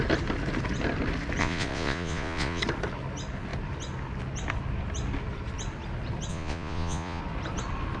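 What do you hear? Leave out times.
Ride noise from an electric mountain bike in motion: a steady low rumble of tyres and wind on the microphone, with scattered clicks.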